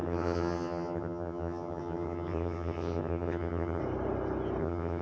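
Yamaha Aerox 155 scooter's single-cylinder engine running steadily under way, with road and wind noise; a steady engine tone settles in about one and a half seconds in.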